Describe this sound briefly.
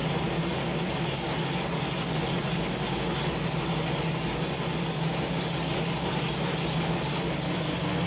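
Small-block Chevrolet 383 stroker V8 (586 hp) running at a steady, unchanging speed on an engine dynamometer, with no revving.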